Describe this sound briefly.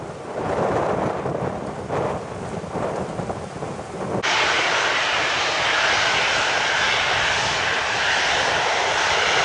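Jet airliner engines running as a Southwest Boeing 737-700 rolls along the runway.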